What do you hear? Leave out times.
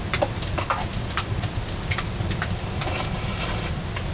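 Campfire of dead laurel brush crackling faintly, with scattered irregular snaps and pops.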